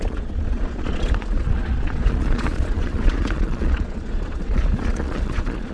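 Wind buffeting an action-camera microphone while a mountain bike rides fast over a bumpy dirt trail, with a steady rush of noise and many sharp clicks and knocks as the bike rattles over the bumps.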